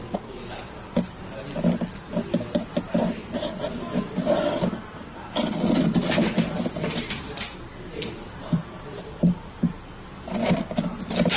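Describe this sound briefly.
Hands working radial component tape and splice tape.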